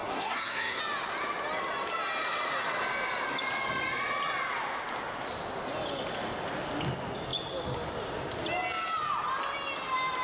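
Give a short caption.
Busy badminton-hall din from several matches at once: sneakers squeaking on the wooden courts and scattered voices, echoing in the large hall.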